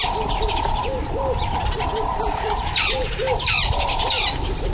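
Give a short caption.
Wild birds calling in the bush.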